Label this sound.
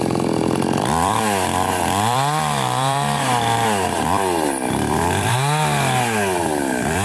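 chainsaw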